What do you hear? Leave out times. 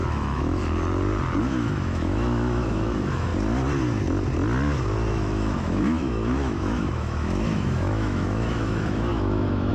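Dirt bike engine revving up and down continuously as it is ridden hard through the turns of a woods motocross track, heard from the rider's camera.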